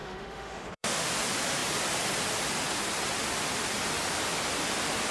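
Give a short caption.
Heavy rain heard from inside a car.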